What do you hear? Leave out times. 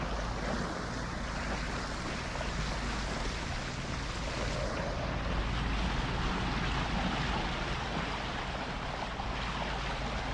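Sailboat's bow wave rushing and splashing along the hull as it motors over calm sea, with wind buffeting the microphone. A steady low engine hum runs underneath.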